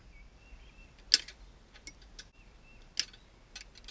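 Sharp metal clicks and ticks from trailer hitch hardware being handled while a boat trailer is hooked up to a pickup: two louder clicks about two seconds apart, with fainter ticks between.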